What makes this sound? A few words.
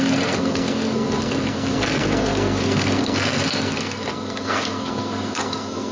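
sewing machine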